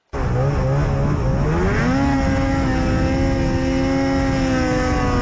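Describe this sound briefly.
Snowmobile engine running hard at high revs under way.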